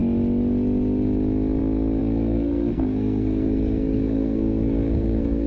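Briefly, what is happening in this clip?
Ducati Panigale V4's V4 engine under the rider, pulling steadily with its pitch slowly rising.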